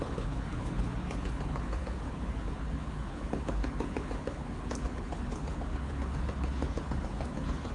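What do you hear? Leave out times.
Paintbrush dabbing acrylic paint onto a canvas: faint, irregular soft taps over a low hum.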